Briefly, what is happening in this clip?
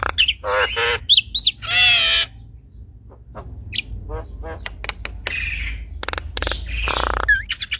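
Two Javan mynas, male and female, calling back and forth in a duet: fast runs of harsh squawks, clicks and chatter mixed with whistled glides, broken by short pauses.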